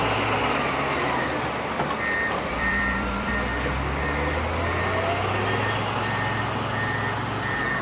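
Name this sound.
motor grader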